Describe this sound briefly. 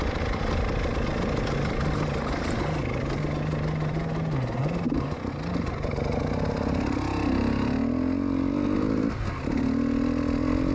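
Two-stroke fuel-injected (TBI) enduro motorcycle, a new engine still being run in, revving up and down again and again as it is ridden off-road.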